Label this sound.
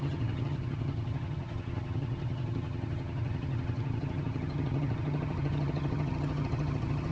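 motorcycle engine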